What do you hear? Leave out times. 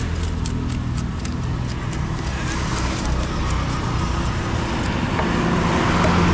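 Road traffic passing close by: vehicles swell and fade over a steady rumble.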